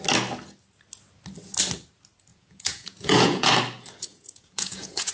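Plastic toy blind-ball capsule being worked open by hand: a few separate sharp plastic clicks and cracks, the loudest a little past halfway, then light rustling near the end.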